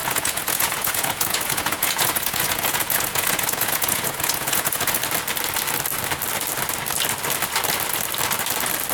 Ascolto il tuo cuore, città, I listen to your heart, city. Several chapters **SCROLL DOWN FOR ALL RECORDINGS** - Three ambiances April 27th in the time of COVID19 Soundscape
"Three ambiances April 27th in the time of COVID19" Soundscape
Chapter LVIII of Ascolto il tuo cuore, città. I listen to your heart, city
Monday April 27th 2020. Fixed position on an internal terrace at San Salvario district Turin, forty eight days after emergency disposition due to the epidemic of COVID19.
Three recording realized at 11:00 a.m., 6:00 p.m. and 10:00 p.m. each one of 4’33”, in the frame of the project (R)ears window METS Cuneo Conservatory) (and maybe Les ambiances des espaces publics en temps de Coronavirus et de confinement, CRESSON-Grenoble) research activity. Similar was on April 25th
The three audio samplings are assembled here in a single audio file in chronological sequence, separated by 7'' of silence. Total duration: 13’53”